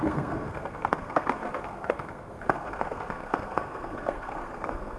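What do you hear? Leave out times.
Distant small-arms gunfire during heavy fighting: scattered, irregularly spaced sharp cracks over a steady background rumble.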